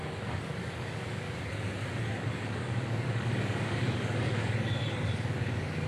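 Steady engine-like drone with a low hum, swelling slightly a little past the middle; the engine on show is not the source, as its fan is still.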